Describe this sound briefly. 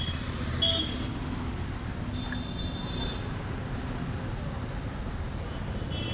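Busy street traffic: a steady low rumble with several short vehicle horn toots, and people talking in the background.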